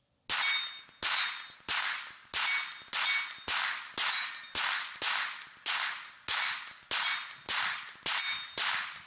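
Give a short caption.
Glock 19X 9mm pistol firing a long string of about thirty shots, each with a short fading echo.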